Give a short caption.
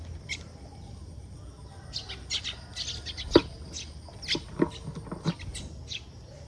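A group of sparrows chirping: many short, scattered chirps from several birds at once. A few sharp taps sound among them.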